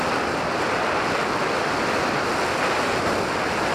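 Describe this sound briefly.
Wind rushing over the microphone of a camera mounted on a flying RC glider: a steady, loud rush of air noise with no pitched engine tone.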